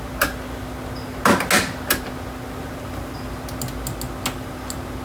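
Instrument switches being clicked: a few sharp clicks, two of them close together about one and a half seconds in, then several fainter ticks later, over a faint steady hum.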